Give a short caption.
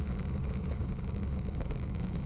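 Wind buffeting the microphone at road speed: a loud, steady low rumble.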